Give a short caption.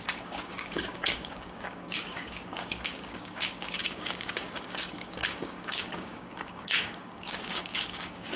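A person chewing and biting food close to the microphone: a steady run of small wet clicks.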